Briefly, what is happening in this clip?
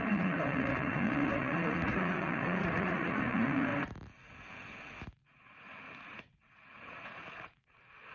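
An Eton Field BT Grundig Edition radio's speaker plays an AM medium-wave station on 1107 kHz, a voice under hiss and static.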